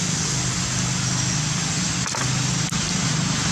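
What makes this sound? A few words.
plastic bottle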